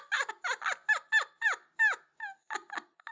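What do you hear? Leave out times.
A woman's gloating cackle.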